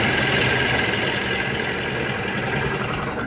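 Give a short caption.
A drill press running a large Forstner bit, boring a series of weight-relief holes into a wooden guitar body, with a shop vacuum running alongside to clear the chips.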